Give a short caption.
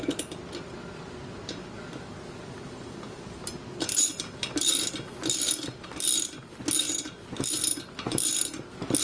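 Socket ratchet wrench clicking as it drives bolts home.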